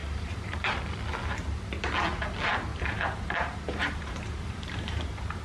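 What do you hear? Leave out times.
Eating sounds close to the microphone.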